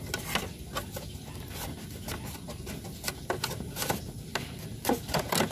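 Handling noise from a cable being worked behind a TV: the HDMI cable rubbing and tapping against the TV's plastic back panel in small scattered ticks. Several louder sharp knocks come close together near the end.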